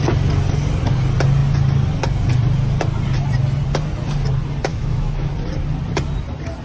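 A heavy machete chopping the husk of a green coconut held in the hand, about eight sharp strikes roughly a second apart. A steady low engine hum runs underneath.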